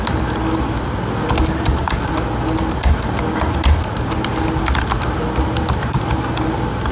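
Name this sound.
tapping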